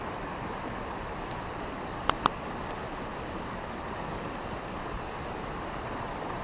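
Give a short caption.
Steady rushing roar of the 40 m Kedung Kayang waterfall, an even wash of falling water that doesn't change.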